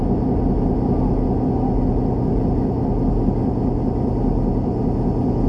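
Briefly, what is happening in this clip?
Diesel locomotive engine idling steadily.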